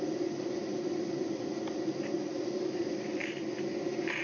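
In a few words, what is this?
steam valve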